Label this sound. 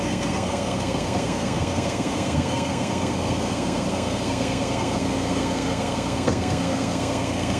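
backhoe loader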